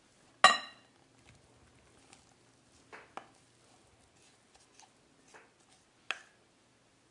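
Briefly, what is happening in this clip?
Glass mixing bowls clinking.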